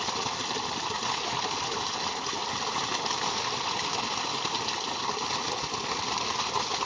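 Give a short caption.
Irrigation water gushing steadily from a pump's outlet pipe and splashing into a pool on the ground.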